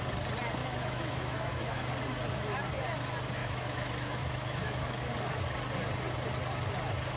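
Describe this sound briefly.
Busy market ambience: many voices talking over one another, with a steady engine hum underneath.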